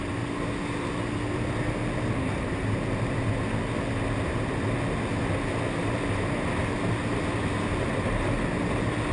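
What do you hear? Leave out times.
Honda CBR125R single-cylinder four-stroke engine running under way, mostly buried in heavy wind rush on the microphone.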